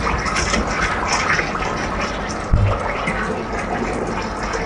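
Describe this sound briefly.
Water from a garden hose pouring steadily into the water tank of an evaporative air cooler as it fills.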